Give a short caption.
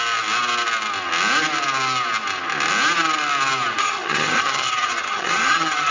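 Tomos D-9 racing motorcycle's small air-cooled two-stroke engine running on the stand and being revved in repeated blips.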